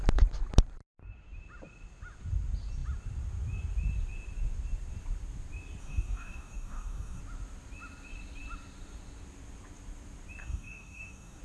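A bird calling again and again in quick runs of three or four short, high notes, over low wind rumble on the microphone. At the start there is a brief loud stretch of wind noise and a few knocks, cut off suddenly about half a second in.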